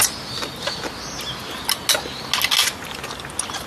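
A few sharp clicks and snips as kitchen scissors cut up cooked crab and seafood in a hotpot: one just under half a second in, then a cluster about two to three seconds in.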